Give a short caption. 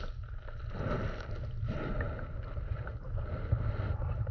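Muffled low rumble and sloshing of shallow seawater heard through a submerged camera.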